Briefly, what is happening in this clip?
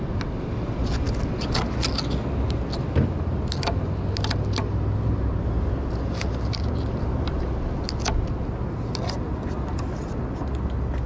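Scattered sharp clicks and scrapes of a serrated knife cutting and prying open bait on a wooden pier railing, over a steady low rumble.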